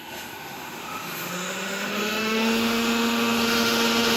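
Roborock robot vacuum starting a cleaning run: its motors spin up with a rising whine that settles into a steady hum, and about three and a half seconds in a louder rushing noise of the suction fan comes in.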